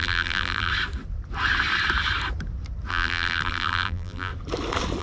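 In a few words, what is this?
fishing reel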